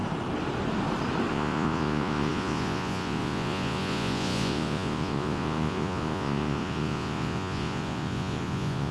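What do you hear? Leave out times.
Steady engine noise from an Airbus A321 taxiing at low power, mixed with the airport fire trucks running their water cannons.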